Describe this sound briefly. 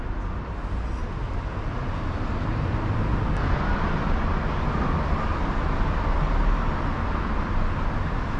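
Road traffic.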